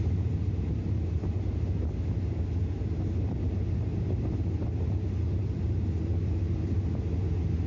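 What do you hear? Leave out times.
Passenger train carriage running along the track, heard at an open vestibule doorway: a steady, loud low rumble of wheels on rails and rushing air.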